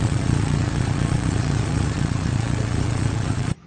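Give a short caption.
Honda Jazz GE8 car engine, a 1.5-litre four-cylinder, running in the nose of a homebuilt STOL aircraft.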